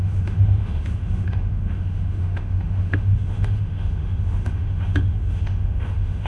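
Footsteps on a path, about two a second, over a steady low rumble.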